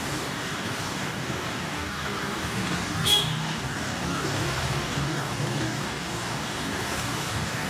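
Steady low rumble of passing road traffic, with one short, sharp high click about three seconds in.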